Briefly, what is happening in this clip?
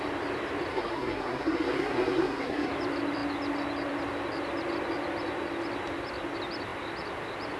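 Boeing 777-281 airliner's twin jet engines running at taxi power.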